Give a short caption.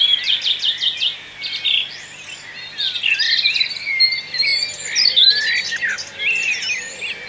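A dense chorus of small garden songbirds: many overlapping songs, trills and quick chirps without a break.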